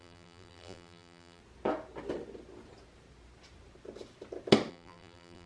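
Aftermarket mesh grille knocking and clattering against a plastic front bumper cover as it is pressed into place by hand: a few knocks about one and a half seconds in, a quick run of small clicks, then a sharp knock about four and a half seconds in, the loudest.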